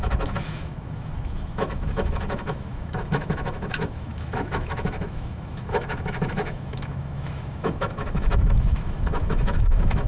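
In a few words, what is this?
lottery ticket scratching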